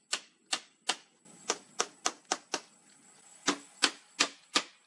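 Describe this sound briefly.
Hammer striking weathered wooden planks in short runs of sharp blows.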